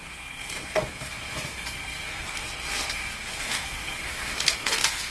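Scraps of wet, glue-soaked newspaper being rubbed and wiped across a tabletop to mop up excess papier-mâché glue, with rustling and a few short crackles of paper about a half, two and a half and four and a half seconds in.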